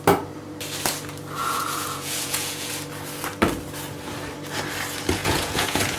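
Corrugated cardboard and tissue-paper packing being handled: a cardboard tube is pulled from a box and unrolled, with rustling and scraping and several sharp taps.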